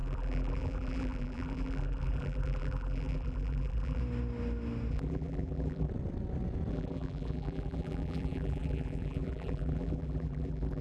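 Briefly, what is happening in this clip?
Ford Pinto race car's engine running hard at steady high revs.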